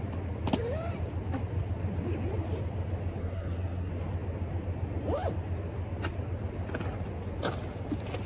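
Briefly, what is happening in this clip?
Handling noises from a nylon dome tent: rustling, light clicks and scrapes.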